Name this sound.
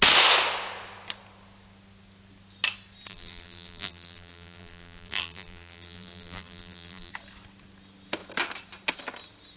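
revolver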